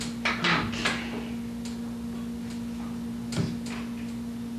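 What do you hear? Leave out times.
Typewriter keys clacking.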